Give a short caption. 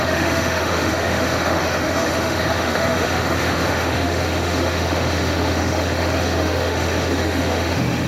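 Borewell drilling rig working with its ELGi PG 1200S-330 diesel air compressor: a loud, dense rush of compressed air blowing rock cuttings out of the bore over the engine rumble.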